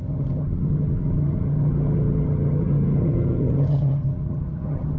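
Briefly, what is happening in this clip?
Ford Mustang EcoBoost's turbocharged 2.3-litre four-cylinder accelerating hard, heard from inside the cabin with the top up. The engine pitch climbs in each gear.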